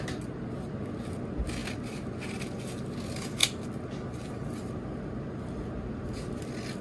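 Scissors snipping through a folded stack of parchment paper, a series of short cuts with one sharp click about three and a half seconds in, over a steady low background hum.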